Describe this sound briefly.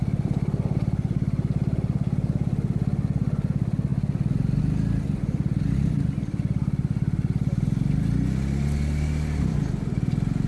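Diesel train engine idling with a steady low hum.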